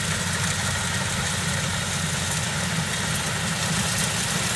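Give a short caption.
Kubota DC70 Plus rice combine harvester's diesel engine and threshing machinery running steadily while harvesting.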